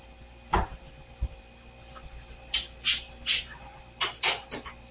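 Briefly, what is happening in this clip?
Sheer curtain fabric being handled and fitted onto a curtain rod.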